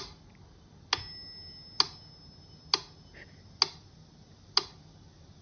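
Steady, even ticking, one sharp tick a little under every second, with a bright bell-like ding on one beat about half a second in that rings out and fades over about a second.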